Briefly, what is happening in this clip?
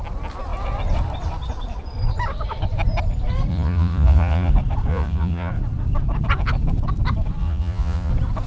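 Flock of hens clucking and squawking.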